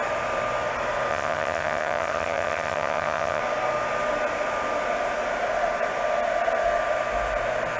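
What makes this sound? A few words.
hair dryer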